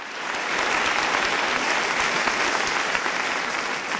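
Audience applauding, a dense steady clatter of many hands that fades in over the first second.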